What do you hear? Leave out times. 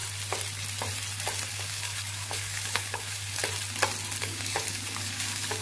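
Cooked rice sizzling as it stir-fries in hot oil in a frying pan, with irregular sharp clicks and taps of wooden chopsticks against the pan as the rice is broken up and turned while it fries toward golden. A steady low hum runs underneath.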